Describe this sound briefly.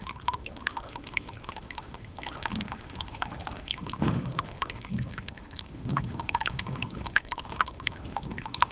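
Shallow water running over stones: a steady trickle with many quick little splashes and an occasional low gurgle.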